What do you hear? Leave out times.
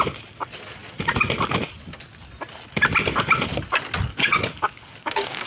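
A wild junglefowl rooster clucking in short irregular bursts, mixed with scuffling and wing-flapping noise in dry leaf litter.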